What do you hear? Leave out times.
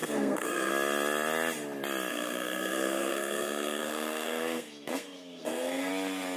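Yamaha RX 100's single-cylinder two-stroke engine with a modified RD-style muffler, accelerating hard through the gears. Its pitch climbs and drops back at each of three gear changes.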